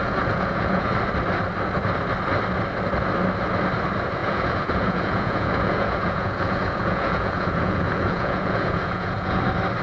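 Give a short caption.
Motorbike engine running steadily at cruising speed, mixed with the rush of wind and road noise on a bike-mounted camera's microphone.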